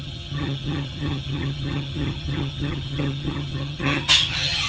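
Haas VF2 CNC mill broaching 6061-T6 aluminium with a square HSS toolbit: the Z axis strokes the locked spindle up and down about four times a second, over a steady low machine hum. A sharp click comes at the start, and a short rushing hiss comes about three and a half seconds in.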